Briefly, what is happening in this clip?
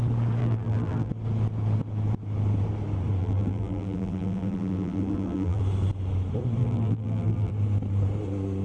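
Inline-four motorcycle engine with an aftermarket exhaust, heard from on the bike.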